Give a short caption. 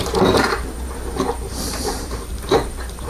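Small clicks and scrapes of a hex key turning a small screw in a 3D-printer extruder assembly.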